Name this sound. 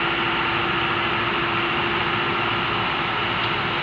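tractor engine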